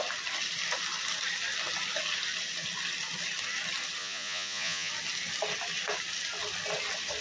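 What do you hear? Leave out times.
Beaten eggs sizzling in a stainless steel kadai on a gas burner while a steel spoon stirs them, clicking against the pan at irregular intervals.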